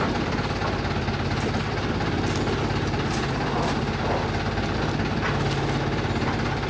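An engine running steadily close by, a rough rapid pulsing with a slight rise in pitch past the middle.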